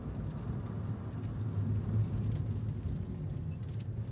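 A car driving on a highway, heard from inside the cabin: a steady low rumble of engine and road noise.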